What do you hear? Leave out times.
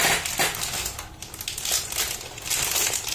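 Clear plastic bag around plastic model-kit sprues crinkling and rustling as it is opened and the sprues are pulled out of it.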